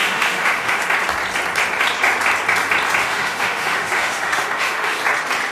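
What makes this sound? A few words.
audience applause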